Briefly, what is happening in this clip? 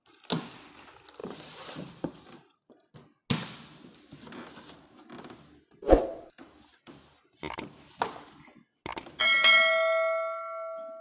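Cardboard boxes and plastic wrap rustling, with scattered knocks and thuds, as metal-framed dining chairs are unpacked.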